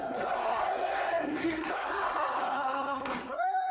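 Crowd at a live gig singing along loudly in long held notes, with a few sharp claps or drum hits through it.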